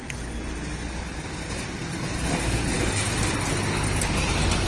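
Street traffic rumbling, growing louder about halfway through as a heavier vehicle passes.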